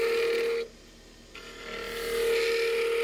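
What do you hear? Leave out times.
Wood lathe spinning a wooden spindle while a hand-held turning chisel cuts it in repeated passes, each pass a loud scraping of the blade peeling shavings off the wood over the lathe's steady running.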